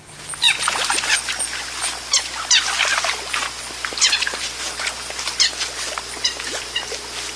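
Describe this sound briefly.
Green frogs calling.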